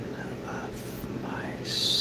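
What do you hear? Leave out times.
Close-miked whispering, drawn out extremely slowly with each syllable stretched into a long breathy sound.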